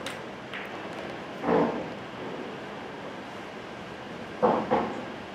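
Pool balls being played: faint sharp clicks of the cue tip on the cue ball and of balls striking, with two short, duller, louder knocks about one and a half and four and a half seconds in, over a low steady room background.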